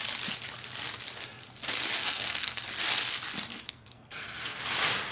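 Thin clear plastic bag crinkling and rustling as it is handled, in irregular bursts with brief lulls about one and a half and three and a half seconds in.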